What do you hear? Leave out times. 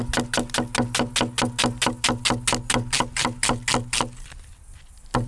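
Chef's knife chopping onion on an end-grain wooden board.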